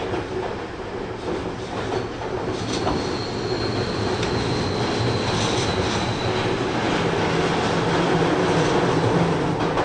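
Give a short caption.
Inside a Seibu 30000 series electric train (later batch, Hitachi two-level IGBT VVVF inverter) slowing into a station.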